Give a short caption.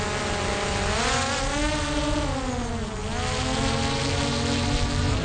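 Camera drone's propellers whining overhead.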